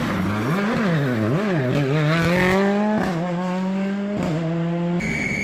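Rally car engine at full competition pitch. The revs swing up and down twice, then climb, with two quick breaks in the note as the car changes gear. A high tyre squeal starts near the end.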